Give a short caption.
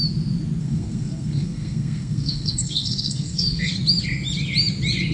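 Several songbirds singing, with many quick high chirps and trills overlapping, over a steady low background noise.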